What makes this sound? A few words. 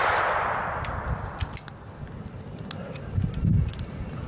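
pistol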